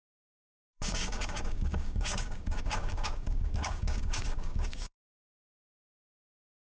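Marker pen writing, a quick run of scratchy strokes lasting about four seconds. Dead silence comes before the writing and after it.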